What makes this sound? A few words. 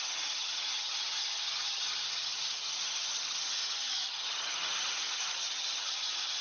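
angle grinder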